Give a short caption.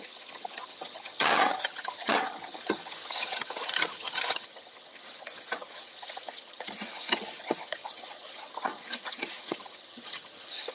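A dog eating pieces of raw yellowtail off a wooden cutting board: irregular wet chewing, jaw smacks and clicks.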